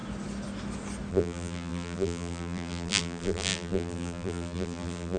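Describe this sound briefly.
Marker pen writing on a whiteboard: irregular light taps and short strokes as the letters are drawn, over a steady low hum.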